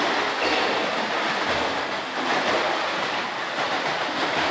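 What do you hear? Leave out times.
Splashing of several children swimming together in an indoor pool, their kicks and arm strokes churning the water into a steady wash of noise.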